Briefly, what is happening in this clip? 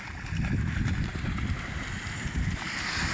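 Surf breaking and washing up a sandy beach, a steady hiss that swells and fades in slow surges.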